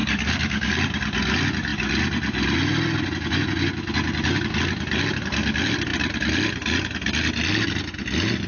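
Ford 390 big-block V8 of a lifted mud truck running and revving up and down as the truck drives across a field.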